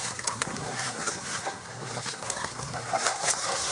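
Shallow water splashing as a person and a small Maltese dog wade through it, with irregular sharp splashes from steps and paws.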